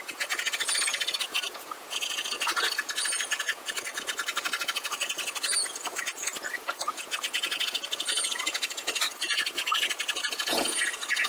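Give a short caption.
Scissors cutting through satin fabric: faint, repeated crunching snips of the blades through the cloth, with a few sharper clicks and light rustling of the fabric.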